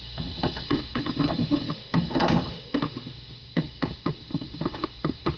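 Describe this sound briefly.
Small plastic toys being handled on a tabletop: irregular light clicks and knocks as a toy figure is taken from a plastic toy house and set down.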